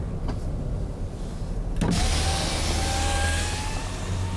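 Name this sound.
power window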